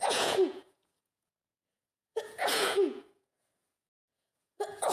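A woman sneezing three times, about two and a half seconds apart. Each sneeze starts with a short voiced intake, then a sudden burst and a falling vocal tail. The third comes near the end.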